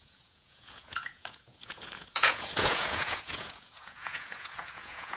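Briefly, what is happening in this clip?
Watercolour brush being worked: a few light clicks and taps.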